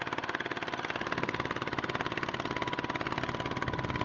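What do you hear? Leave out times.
Single-cylinder diesel engine of a two-wheel hand tractor running hard under load as it hauls a loaded rice trailer through deep sticky mud.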